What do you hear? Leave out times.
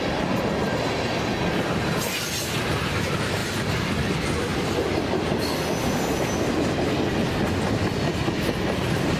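Freight cars of a mixed manifest train, tank cars and covered hoppers, rolling steadily past: a continuous rumble and rattle of steel wheels on the rails.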